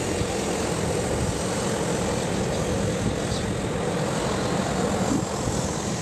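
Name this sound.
jet airliner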